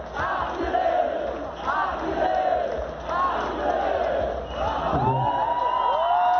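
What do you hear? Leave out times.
Concert crowd cheering and shouting to greet a newly introduced drummer.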